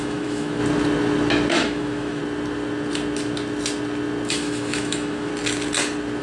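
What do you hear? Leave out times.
Kitchen knife cutting and prying the skin off raw green plantains, giving scattered short sharp clicks of the blade against the peel.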